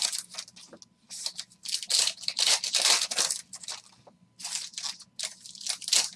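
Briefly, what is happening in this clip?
Foil trading-card pack wrappers being torn open and crumpled by hand, in a long string of short, crackly rustles.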